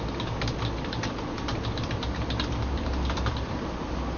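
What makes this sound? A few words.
keyboard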